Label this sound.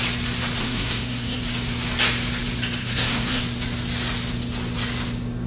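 wrapper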